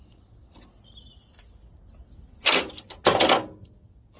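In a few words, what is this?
metal clank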